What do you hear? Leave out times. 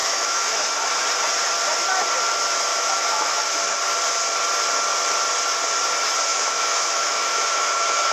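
Small motorboat running at speed: the engine holds a steady whine over a dense rush of wind and churning wake water.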